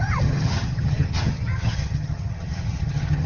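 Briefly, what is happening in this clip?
Dry fallen leaves rustling and crunching as a child kicks, throws and wades through a deep pile of them.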